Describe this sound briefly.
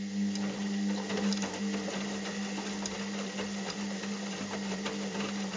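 Washing machine running, its motor giving a steady hum with a dense mechanical churn.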